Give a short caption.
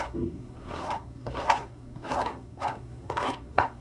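Metal spoon scraping ground spices across a ceramic plate into a small bowl.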